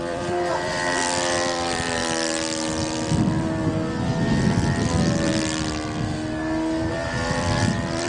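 Radio-controlled model aeroplane's engine and propeller buzzing steadily in flight, its pitch wavering slightly as the plane manoeuvres. A louder low rumble rises in the middle.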